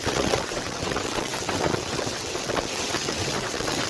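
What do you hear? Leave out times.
Wind buffeting the microphone on a boat under way, with water washing along the hull and the steady drone of its twin Suzuki 350 V6 four-stroke outboards underneath.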